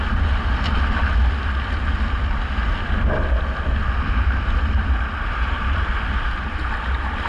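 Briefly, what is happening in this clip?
Whitewater river rushing around a kayak, a steady even rush, with wind buffeting the microphone in a fluttering low rumble.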